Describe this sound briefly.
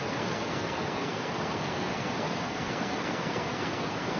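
Forest stream flowing over rocks and small cascades: a steady, even rush of water.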